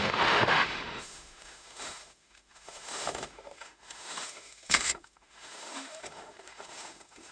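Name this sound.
rustling vegetation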